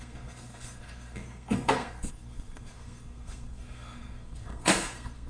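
Kitchen clatter: sharp knocks and clunks, like cupboard doors or drawers being shut, one at the start, a pair about one and a half seconds in and another pair near the end, over a low steady hum.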